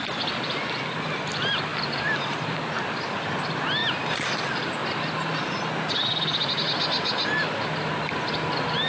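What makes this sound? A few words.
grebe chick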